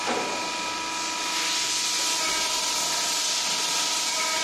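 Hydraulic CNC press brake running during a bend: a steady machine hum with fixed tones, joined about one and a half seconds in by a loud, even hiss as the ram works the sheet.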